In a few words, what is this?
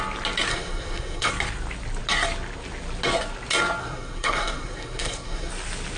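spatula in wok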